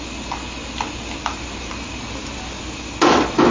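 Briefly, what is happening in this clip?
Kitchen knocks against a soup pot: a few light clicks.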